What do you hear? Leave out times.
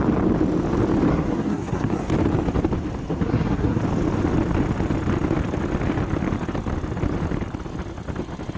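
Flexwing microlight trike's engine and pusher propeller running at low power during the landing roll-out, with air rushing past.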